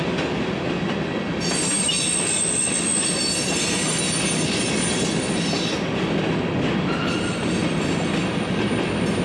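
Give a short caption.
Norfolk Southern freight train's covered hopper cars rolling past with a steady rumble and clickety-clack of wheels on rail. Several bouts of high-pitched wheel squeal come and go.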